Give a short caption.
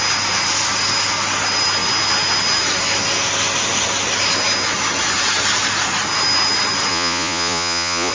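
Forced-air pet dryer running steadily, its hose nozzle blowing air into a wet dog's coat: a continuous rushing whoosh with a thin high tone.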